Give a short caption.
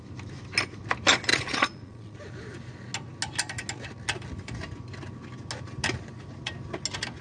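Irregular metallic clicks and clinks of a spanner working the bolts of an engine's balancer shaft housing, over a steady low hum.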